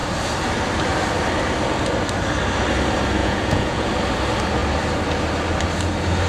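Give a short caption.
Steady rushing noise of a burning truck mixed with passing road traffic.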